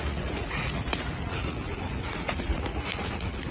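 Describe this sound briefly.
A steady, high-pitched insect chorus, crickets or cicadas, trilling without a break.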